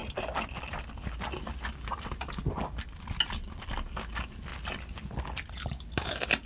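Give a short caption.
Close-miked eating sounds.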